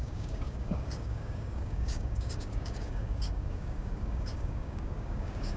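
Marker pen writing on a paper envelope: short, separate scratchy strokes, over a low steady rumble.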